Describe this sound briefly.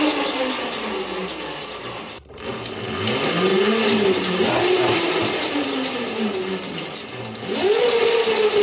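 Electric motorcycle's drive motor whining as the raised rear wheel is run up and let coast in sport mode: the pitch jumps up with each throttle blip and slowly falls away, over a hiss of drive and tyre noise.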